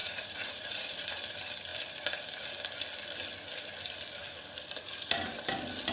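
Chopped onions with ginger-garlic and green-chilli paste sizzling in oil in a clay pot (matka) on a low flame while a silicone spatula stirs them, with a few sharper scrapes about five seconds in. The onions are frying on their way to light brown.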